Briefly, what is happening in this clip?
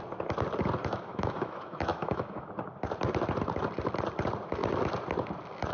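Fireworks going off.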